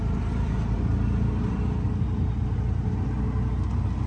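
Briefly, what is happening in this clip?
Auto-rickshaw engine running steadily as the rickshaw drives, heard from inside the open cabin as a continuous low drone mixed with road and traffic noise.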